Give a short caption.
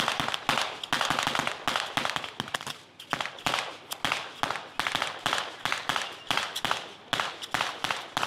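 Batteria alla napoletana: a ground battery of firecrackers strung along a rope line, going off in a rapid, continuous chain of bangs.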